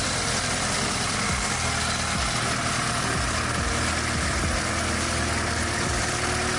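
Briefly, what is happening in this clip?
Rebuilt BMW N20 2.0-litre turbocharged four-cylinder engine idling steadily.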